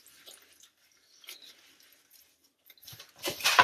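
Smoked pork shoulder being pulled apart by gloved hands in a foil pan: soft, wet squishing and tearing of the meat. It stays faint for most of the stretch, with a louder cluster of short squelches about three and a half seconds in.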